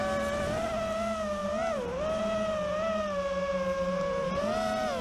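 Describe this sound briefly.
FPV freestyle quadcopter's brushless motors and propellers whining steadily.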